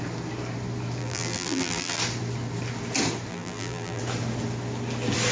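Wrapping paper and gift packaging rustling and tearing in several bursts as a present is unwrapped, one short sharp rip a little before halfway and the longest burst near the end, over a steady low hum.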